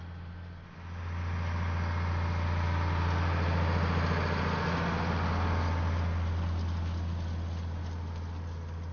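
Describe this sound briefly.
Case IH Magnum tractor's six-cylinder diesel running steadily under load while it pulls a rotary hoe through dry soil, with a rushing noise that swells and fades in three stretches.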